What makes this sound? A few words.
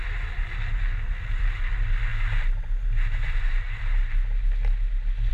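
race car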